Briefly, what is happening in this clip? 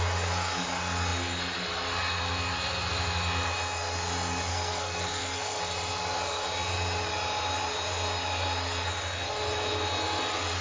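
Machine polisher running steadily on a painted car hood, compounding out sanding scratches.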